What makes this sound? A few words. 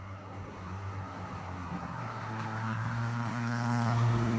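car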